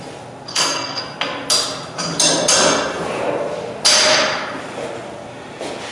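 Metal gym equipment being handled: a run of sharp metallic clanks with ringing, about six over three seconds, the loudest a little past three and a half seconds in.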